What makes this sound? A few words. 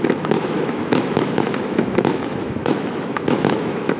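fireworks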